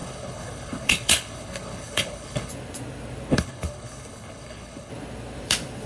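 Sharp, irregular slaps and claps of hands meeting while someone signs in sign language, about six in all, the loudest a little over a second in.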